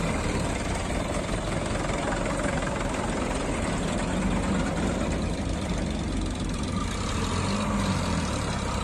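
Sonalika DI RX tractor's three-cylinder diesel engine running steadily, mixed with the engine of a JCB backhoe loader working alongside.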